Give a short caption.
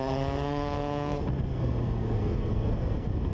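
Small off-road buggy's engine pulling hard under throttle again and again, its pitch climbing through each run and breaking off between runs, over a steady rush of noise.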